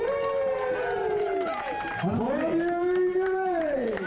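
A man's voice over a public-address system calling out in two long, drawn-out shouts, each rising and then falling in pitch.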